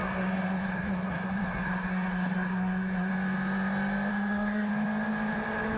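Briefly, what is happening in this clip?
Sport motorcycle engine running on a race track, heard onboard under a dense rush of wind noise.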